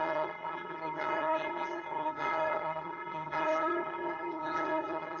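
Church bell ringing in a steady, even rhythm, struck about once a second, each stroke ringing on into the next.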